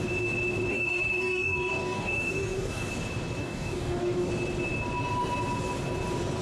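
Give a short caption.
Empty coal hopper cars rolling past on a curve, their wheels rumbling on the rail with a steady flange squeal.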